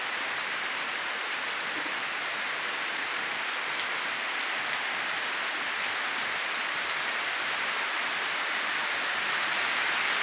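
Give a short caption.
Steady rain falling on palm fronds and broad tree leaves, an even hiss.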